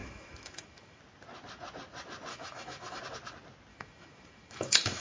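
Ballpoint pen scratching across a pad of sticky notes in quick, faint shading strokes, with a brief louder noise about five seconds in.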